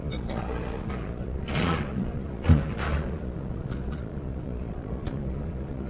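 The clear roll-top lid of a stainless buffet chafing dish is swung open: a short sliding rush, then a clunk about two and a half seconds in. Light metallic clicks of serving tongs come before and after.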